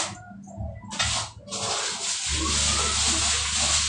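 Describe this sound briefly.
Hand-held sponge rubbed over fresh cement plaster on a wall: a few short strokes.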